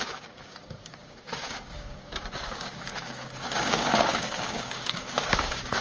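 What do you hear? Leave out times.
Rustling and crinkling handling sounds, with scattered light knocks and clicks and two longer stretches of rustling.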